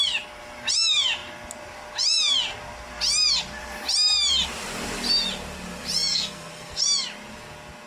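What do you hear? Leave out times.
Very young kittens mewing.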